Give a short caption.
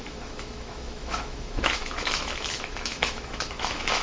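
Crinkling and rustling of small clear plastic bags holding toy parts as they are handled and set down, with scattered light taps.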